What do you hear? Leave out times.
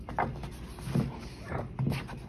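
Pages of a paperback puzzle book being turned and smoothed down by hand: several short paper rustles.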